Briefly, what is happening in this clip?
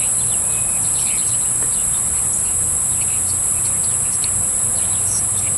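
Outdoor ambience dominated by a steady, unbroken high-pitched insect chorus, with short bird chirps scattered through it and a low background rumble.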